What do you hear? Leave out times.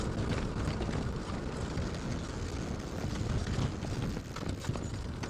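Steady rolling rumble of a wheeled fabric trailer moving over pavement, with wind on the microphone and scattered short knocks and rattles from bumps.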